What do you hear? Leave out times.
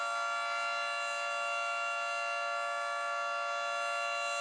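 Federal Signal 3T22 three-tone outdoor warning siren sounding a steady alert for its monthly test: a loud, sustained chord held at constant pitch throughout.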